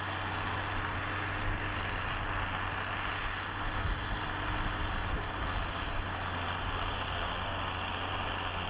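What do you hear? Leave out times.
Large John Deere tractor's diesel engine running steadily under load while pulling a plough through dry soil, a constant low drone with a noisy hiss above it.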